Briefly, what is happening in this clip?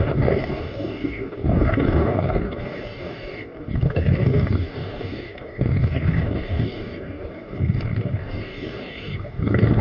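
Scuba regulator breathing heard underwater.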